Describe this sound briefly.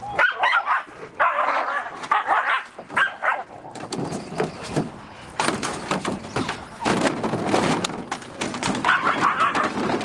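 Dutch Shepherd puppies yipping and whimpering in short, repeated high calls, with frequent knocks and rattles between them.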